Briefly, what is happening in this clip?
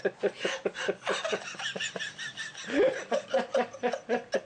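Prolonged laughter.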